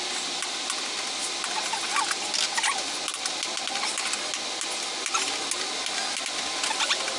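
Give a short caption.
Gloved hands wrenching at stuck plastic caps on Resoltech epoxy resin containers: irregular sharp clicks and cracks of plastic, with short squeaks. She thinks the caps stick because they were swapped between the pots.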